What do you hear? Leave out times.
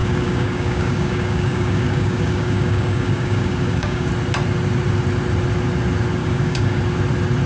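A steady low mechanical hum with one constant tone runs throughout. Over it, a few sharp clinks of metal on a stainless steel cooking pot.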